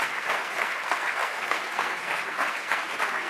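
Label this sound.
applause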